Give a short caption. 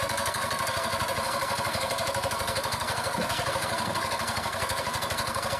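Small engine of a water pump running steadily with an even, rapid beat, pumping water out of a pond.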